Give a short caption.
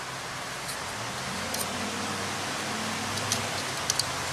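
A steady hiss with a few faint clicks as the aluminium tile trim is bent back and forth at the saw cut to fatigue off the uncut remainder.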